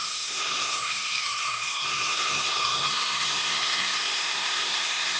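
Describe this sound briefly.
Abrasive chop saw cutting through steel tube.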